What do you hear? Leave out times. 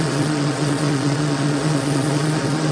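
DJI S800 hexacopter's six electric motors and propellers whirring steadily in flight, picked up by the camera mounted on the aircraft. An even hum made of several steady tones over a rushing hiss, with no change in pitch or level.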